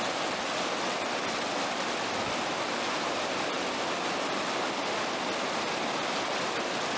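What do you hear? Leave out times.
Whitewater rapids on a wide river, water rushing over and around rocks in a steady, unbroken roar of noise.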